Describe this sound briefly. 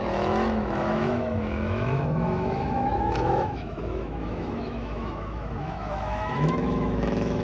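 Car engines revving up and down repeatedly, with tyre squeal and skidding from wheelspin.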